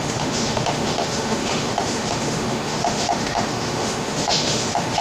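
Stylus tapping and clicking on a pen tablet during handwriting: light, irregularly spaced clicks, a few per second, over a faint steady hiss.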